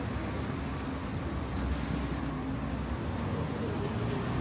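Steady city street traffic noise: vehicles running by with a low rumble under a continuous wash of road noise.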